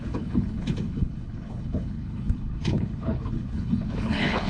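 Steady low rumble of a small fishing boat at sea, with wind on the microphone. A few short sharp clicks sound through it, and a brief hiss rises near the end.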